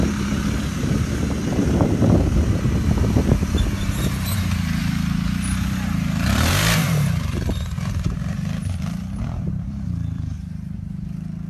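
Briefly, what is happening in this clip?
Quad ATV engines running and revving, including a Kawasaki Brute Force.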